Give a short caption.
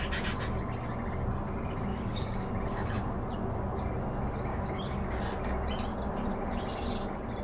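Eurasian tree sparrows chirping.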